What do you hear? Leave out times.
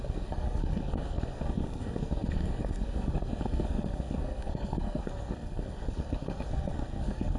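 Bubbling lava ambience: a low, continuous bubbling full of small pops.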